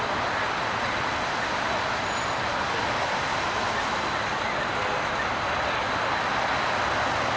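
Steady city traffic noise: cars and trucks driving through a street intersection.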